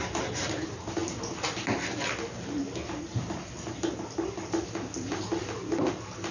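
Kitchen knife cutting and scraping raw chicken on a plastic cutting board: small scrapes and taps, with two sharper knocks of the blade on the board, about one and a half seconds in and about five and a half seconds in.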